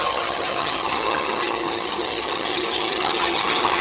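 Kitchen tap running a thin stream of water into a steel pot in a stainless-steel sink, filling it: a steady splashing hiss.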